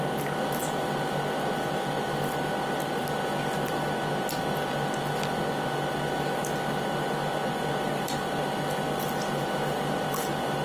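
Close-miked eating: soft wet chewing and mouth sounds while a spoonful of arroz caldo rice porridge is eaten, with small scattered spoon clicks. A steady electrical hum and hiss lies under it.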